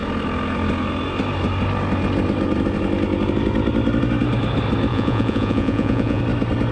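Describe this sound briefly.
KTM EXC enduro motorcycle engine running as the bike is ridden on a dirt track, the engine note rising and falling several times with the throttle.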